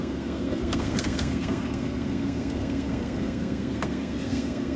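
Car engine idling steadily, heard from inside the cabin as a constant low hum, with a few light clicks about a second in and again near four seconds.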